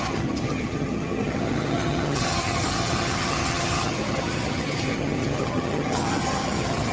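JUKI industrial sewing machine stitching in runs of a second or two, stopping and starting, over the steady hum of a garment-factory sewing floor.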